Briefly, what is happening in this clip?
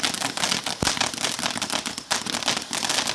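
A "Desert Sky" ground fountain firework spraying sparks.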